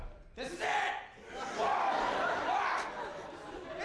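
A young man's exaggerated, wordless dying cries and groans in several loud bursts, the longest about a second and a half, in a large hall.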